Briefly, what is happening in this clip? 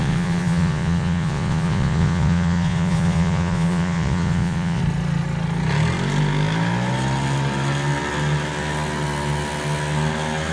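Ted Williams two-stroke single-cylinder outboard motor running in a test barrel, its propeller churning the water.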